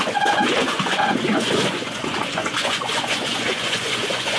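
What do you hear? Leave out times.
Water running from a tap and splashing over napa cabbage leaves into a basin of water as the leaves are rinsed and wrung out.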